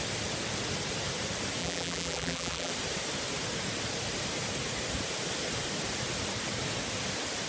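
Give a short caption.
Waterfall pouring over a rock ledge into a plunge pool: a steady, loud rush of falling water.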